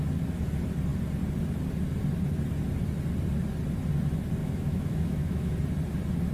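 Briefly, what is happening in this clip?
Steady low rumble of an air conditioning unit running, unchanging throughout.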